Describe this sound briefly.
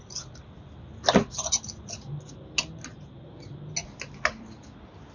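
Close-up handling of a raw geoduck clam: irregular wet clicks, crackles and squelches as the skin is peeled from its siphon and a knife works between the meat and the shell on a bamboo cutting board.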